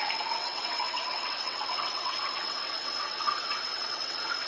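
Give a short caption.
Tap water running from a kitchen faucet into a bottle filter and splashing into a steel sink.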